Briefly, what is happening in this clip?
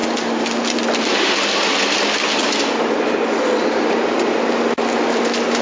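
Volvo tracked harvester with a Lako harvesting head working a tree: the machine's engine and hydraulics run steadily under many sharp cracks of branches being snapped off.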